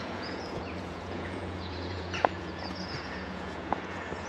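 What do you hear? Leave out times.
Outdoor ambience of small birds chirping, with a few scattered footsteps over a steady low background hum.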